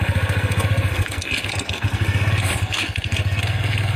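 Motorcycle engine running at low speed with a steady, rapid putter as the bike crawls over loose railway ballast, with stones crunching and a sharp knock about three seconds in.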